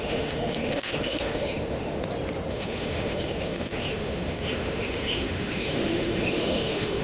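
Slow footsteps and handling noise on plowed soil, with one sharp click about a second in. A few faint bird chirps come in during the second half.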